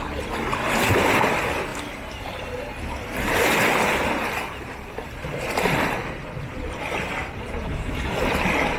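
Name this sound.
sea waves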